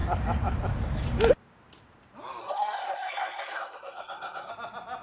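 Excited laughter and giggling from people watching a launched water balloon. The sound cuts off abruptly a little under one and a half seconds in, then resumes with a long high-pitched held voice and more laughter.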